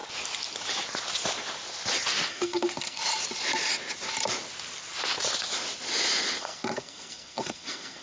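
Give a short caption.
Scattered sharp wooden knocks and clacks among rustling and shuffling steps on leaf-littered forest soil, as wooden poles and hand tools are handled.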